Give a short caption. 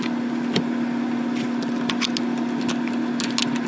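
Scattered light metallic clicks and taps from hand tools (ratchet, socket and extension) at a spark plug well, over a steady low hum.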